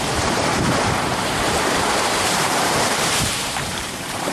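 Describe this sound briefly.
Small waves washing up a sandy beach.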